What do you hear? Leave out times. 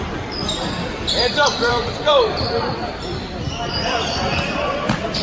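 Basketball bouncing on a hardwood gym floor as it is dribbled, with scattered knocks and indistinct voices from players and spectators in the large hall.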